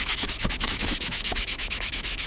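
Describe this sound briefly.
Fine 600-grit sandpaper rubbed quickly back and forth by hand along a bare wooden hatchet handle, smoothing the wood after its varnish was stripped.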